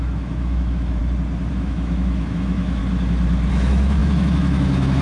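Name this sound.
diesel train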